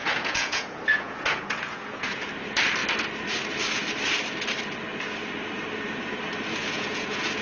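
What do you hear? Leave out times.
Supermarket background noise under steady hiss.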